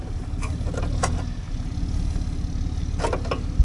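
An engine idling steadily, with a few light metallic clicks and taps of hand tools on the machine.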